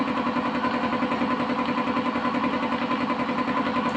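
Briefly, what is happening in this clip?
A motor or engine running steadily with an even droning hum and a fast, regular flutter.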